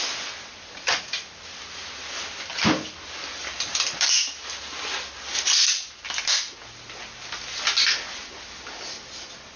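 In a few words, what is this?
rifle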